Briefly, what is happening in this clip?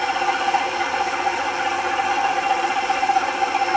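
Plymouth locomotive's engine running steadily, with a rattle.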